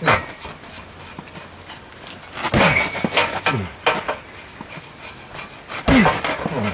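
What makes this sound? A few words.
punching bag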